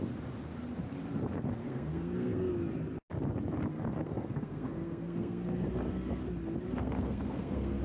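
Outboard motor of a small fishing boat running under load through surf, its pitch rising and falling as the throttle changes, with wind on the microphone and water noise. The sound cuts out completely for a moment about a third of the way in.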